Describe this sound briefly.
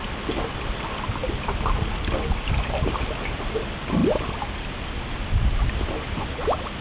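Water gurgling and sloshing, with short rising blips scattered irregularly over a steady low rumble.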